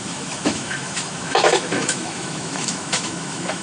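Low room noise with a few scattered light clicks and knocks, and one brief louder clatter about one and a half seconds in.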